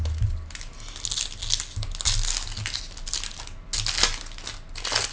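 Foil wrapper of a trading-card pack being torn open and crinkled in the hands, in several separate bursts of crinkling.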